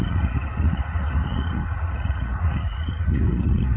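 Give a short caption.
Diesel locomotive of a slow freight train running toward the listener, a heavy low rumble of its engine and train throughout.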